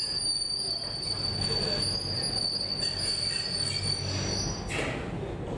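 Great Western steam locomotive and tender moving slowly along the platform, its steel wheels squealing on the rails in a steady high tone over a low rumble. The squeal drops away about four and a half seconds in.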